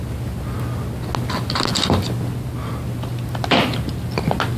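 A cat crunching dry kibble: a few sharp crunches between about one and two seconds in, then another short cluster of crunches a little before the end.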